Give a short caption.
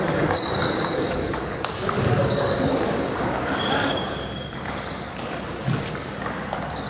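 Table tennis rallies: the ball clicks off paddles and table in quick back-and-forth exchanges, each hit ringing briefly in the hall.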